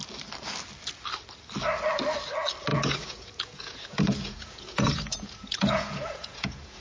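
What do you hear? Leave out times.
Close-up eating sounds: a cucumber salad with squid and noodles being chewed and worked with metal forks in a plastic tray, a run of crunches and sharp clicks.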